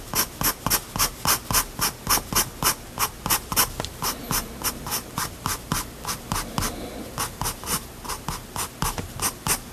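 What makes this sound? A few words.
pencil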